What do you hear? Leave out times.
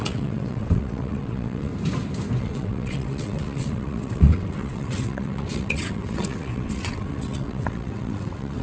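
Commercial kitchen background: a steady low rumble with scattered clinks and knocks of dishes and utensils.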